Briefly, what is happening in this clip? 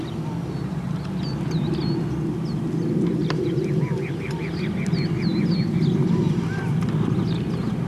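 Small birds chirping and trilling again and again over a steady low rumble of noise.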